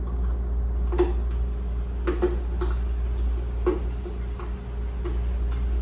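Scattered light clicks and ticks of small fuel-pump parts being handled and fitted together as the float is assembled. They come at irregular intervals over a steady low hum.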